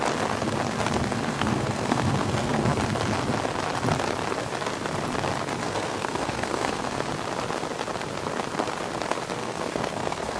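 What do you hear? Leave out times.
Steady rain falling on a pond and meadow grass: an even hiss with the fine patter of drops throughout.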